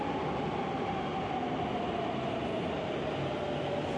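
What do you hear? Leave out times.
Madrid Metro train running in from the tunnel and braking to a stop at the platform, with a steady rumble that grows louder.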